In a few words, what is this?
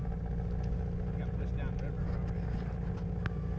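boat motor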